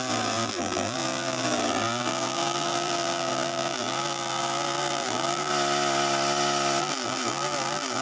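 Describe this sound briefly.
Two-stroke chainsaw idling.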